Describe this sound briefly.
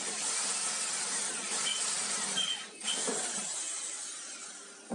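Bosch electric drill boring through stainless steel sheet, a steady grinding drill noise.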